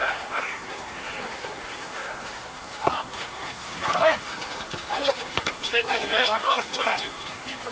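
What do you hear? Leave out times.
Players calling and shouting to each other on an outdoor football pitch, with a few sharp ball kicks.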